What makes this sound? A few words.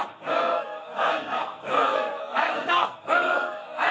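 chanting group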